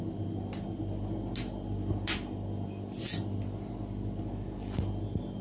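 Swirl lollipops on wooden sticks being handled and gathered in one hand: a few scattered light clicks and taps as candy and sticks knock together, the sharpest two close together near the end, over a faint low hum.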